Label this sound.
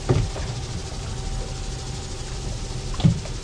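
rumble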